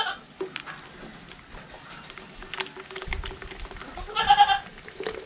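A goat bleating twice, two short calls about four and a half seconds apart. Faint clicks and knocks come in between.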